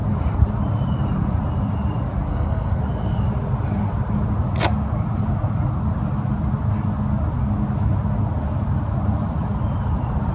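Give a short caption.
Steady high-pitched chorus of insects singing in the grass and trees, one continuous unbroken trill, over a low steady rumble.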